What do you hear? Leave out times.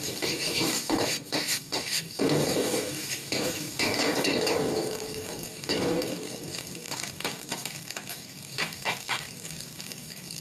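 Fried rice sizzling in a wok while a metal ladle scrapes and clacks against the pan.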